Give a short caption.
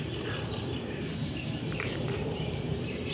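Outdoor ambience: a steady low rumble of background noise with small birds chirping on and off, and a couple of sharp ticks.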